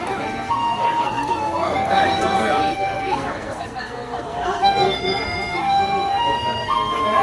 BiHu Park, Taipei City - Poets recite
The Taiwan famous poet reciting, Opening Event
Zoom H2n MS+XY
14 September 2014, ~15:00